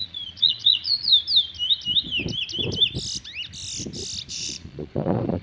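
A caged bullfinch (the Trinidad name for the chestnut-bellied seed finch) singing a fast run of short whistled notes that rise and fall, ending in about four harsher, buzzy notes. Low rumbling noise runs underneath and is loudest near the end.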